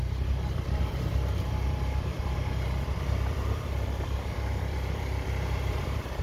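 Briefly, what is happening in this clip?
Off-road vehicle engine running steadily while driving over a dirt track: a constant low drone.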